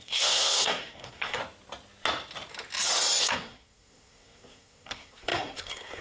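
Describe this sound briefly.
Wolfcraft TC670 manual tile cutter in use: the scoring wheel scratches across a ceramic tile as the carriage is pushed along its rails.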